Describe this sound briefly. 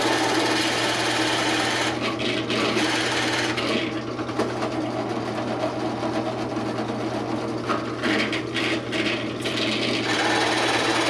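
Drill press running with a Forstner bit boring into wooden drawer fronts.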